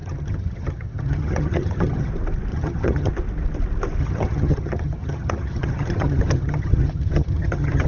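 Water splashing and lapping against a pedal boat's hull as it moves through choppy water, a dense patter of small splashes over a heavy rumble of wind buffeting the microphone.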